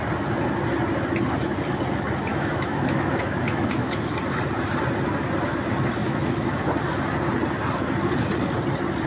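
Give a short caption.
A motor engine running steadily at an even speed.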